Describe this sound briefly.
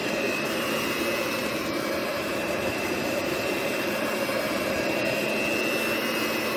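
Kenwood electric hand mixer running at a steady speed, its beaters whipping thick batter in a bowl with an even motor whine.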